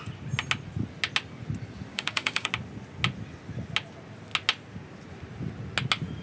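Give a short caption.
Hand chisel carving into a bonsai trunk's wood: irregular sharp clicks and cracks as wood is pried and chipped away, some coming in quick runs of three or four.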